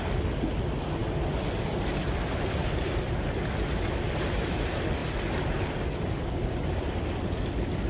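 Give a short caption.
Steady seaside wind and the gentle wash of small waves against breakwater rocks, with no distinct events.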